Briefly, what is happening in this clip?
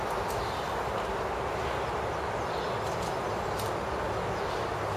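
Steady background hiss with a few faint, sparse clicks.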